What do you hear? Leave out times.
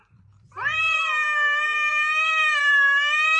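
Cat yowling in a standoff with another cat.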